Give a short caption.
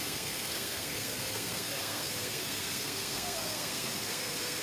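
Steady rushing of a waterfall: an even, unbroken wash of falling-water noise.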